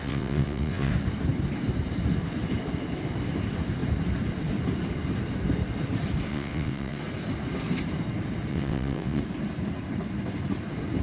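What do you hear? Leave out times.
Flat wagons of a long freight train rolling past close by: a steady heavy rumble with scattered clicks of wheels over rail joints.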